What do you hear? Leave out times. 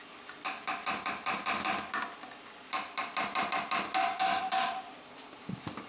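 Metal slotted spatula clinking against a large aluminium cooking pot as cooked pulao rice is turned over.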